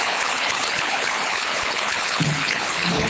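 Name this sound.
audience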